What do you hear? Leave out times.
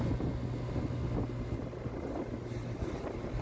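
A 50cc Chinese scooter engine on stock 5-gram variator rollers, held at full throttle in its power band as the scooter accelerates, giving a steady drone with wind rushing over the microphone.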